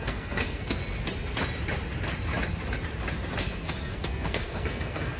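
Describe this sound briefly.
Freight train rolling steadily past, its cars' wheels clacking over the rail joints in an irregular run of clicks over a continuous rumble.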